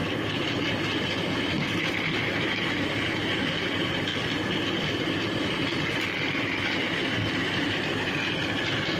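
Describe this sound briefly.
Motorised plastic toy train running around a plastic oval track: a steady small-motor whir with gear and wheel rattle, and a few sharp clicks.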